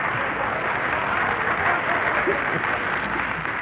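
Studio audience applauding steadily after a comedy gag, heard on an old 1934 radio broadcast recording.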